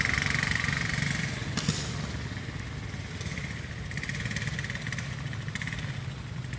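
Outdoor background with a steady low motor hum and a high, finely pulsing buzz, and one sharp click a little over one and a half seconds in.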